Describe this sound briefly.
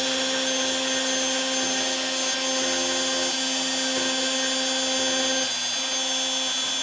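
DeWalt 611 trim router on a LowRider 2 CNC cutting a full-depth 10.4 mm slot in HDPE with a single-flute 1/8" bit, running steadily.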